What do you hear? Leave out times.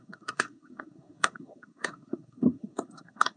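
Plastic crackling and clicking in irregular runs as a lid is worked at by hand.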